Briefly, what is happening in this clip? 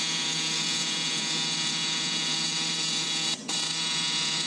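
TIG welding arc buzzing steadily while a seam is run on aluminum diamond plate, the hand-fed filler rod going into the puddle.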